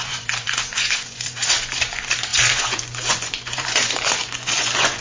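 Trading card pack wrapper crinkling and crumpling as it is torn open and handled, a dense run of crackles that stops at the end.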